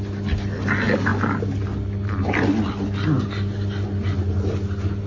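Shar pei puppies play-fighting, giving short high-pitched whimpers and yips about half a second in and again around two seconds in.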